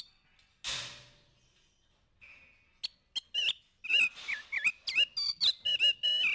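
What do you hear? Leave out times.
Oriental magpie-robin singing loudly in two runs of quick, varied whistles and clicks, with a single harsh hissing note in the pause between them.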